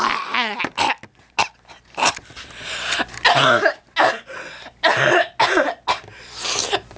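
A person coughing and clearing their throat in a run of short, sharp bursts, about a dozen over several seconds with pauses between them.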